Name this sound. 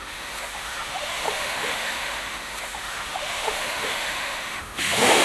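ocean waves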